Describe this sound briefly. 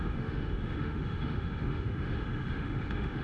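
O-gauge model train running on its track, a steady rumble of wheels on the rails close to the microphone.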